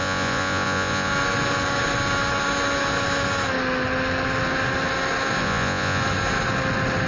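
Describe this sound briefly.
Dynam Hawk Sky RC plane's electric motor and propeller whining steadily at high throttle.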